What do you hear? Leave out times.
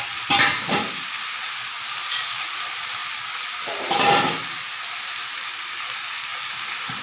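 Sliced okra and pointed gourd sizzling steadily in oil in an aluminium kadai, stirred with a metal spatula that scrapes and knocks against the pan a few times.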